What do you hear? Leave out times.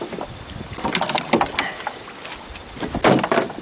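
A hooked boga splashing at the water's surface beside a boat as it is brought in and netted, with scattered knocks.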